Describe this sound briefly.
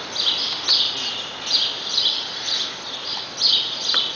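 Small birds chirping over and over in quick, high, repeated notes.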